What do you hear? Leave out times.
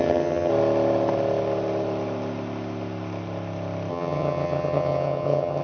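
Electric motor running steadily as it spins a disc of magnets: a constant hum and whir with several steady tones.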